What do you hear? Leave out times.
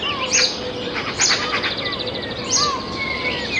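Birdsong.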